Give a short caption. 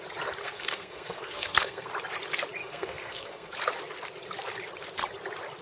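Rain pattering on the kayak and the river surface.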